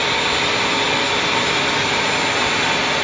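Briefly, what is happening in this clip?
Steady, even roar of a blown-film extrusion line running in production, with a few faint steady tones through it.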